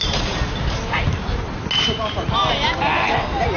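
A metal baseball bat pings sharply as it strikes the ball about one and a half seconds in, the ring lingering briefly. Right after it, spectators shout and cheer.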